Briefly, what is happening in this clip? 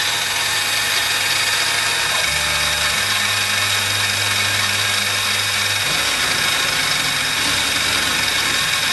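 CNC mini mill spindle running with a small end mill cutting a brass checker: a steady high whine with hiss.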